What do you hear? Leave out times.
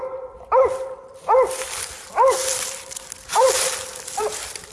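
Mountain Cur squirrel dog tree-barking.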